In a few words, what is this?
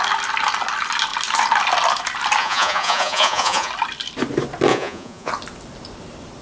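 water pouring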